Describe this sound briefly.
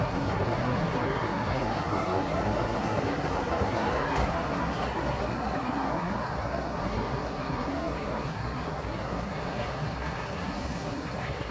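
Lockheed C-130J Hercules's four turboprop engines passing low on landing approach: a broad rushing drone that slowly fades.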